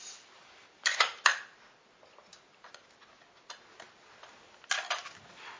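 Hard plastic pieces of a Trixie Strategy Game level 2 dog puzzle board clacking and rattling as a dog works at the sliders and cones with nose and paws. A loud cluster of clacks comes about a second in, another just before the end, with lighter ticks between.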